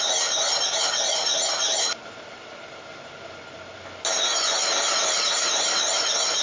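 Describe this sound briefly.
Saucepan of balsamic glaze boiling hard on an electric hob, a steady sizzling hiss as it reduces.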